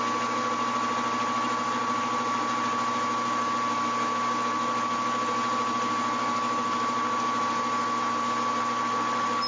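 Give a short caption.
Metal lathe running steadily at slow speed, its motor and drive giving a constant whine and hum, while a chamber reamer cuts into a rifle barrel under flood coolant.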